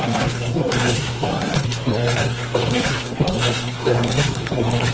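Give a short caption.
Consul 16 kg top-load washing machine agitating a load of rugs: water sloshing and churning in the tub in a steady rhythm over a constant low motor hum.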